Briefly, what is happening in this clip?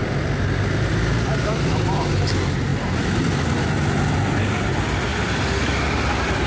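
Busy city street: traffic engines running steadily on the road, with passers-by talking nearby on the footpath.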